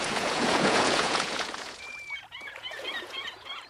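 A rushing whoosh that fades away over about the first two seconds, then a short thin whistle and a quick run of bird chirps.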